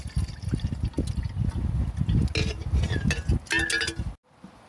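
Water poured from a metal bottle into an empty black camping kettle, the stream splashing and gurgling onto the kettle's base. A few ringing metal clinks come near the end before the sound cuts off suddenly about four and a half seconds in.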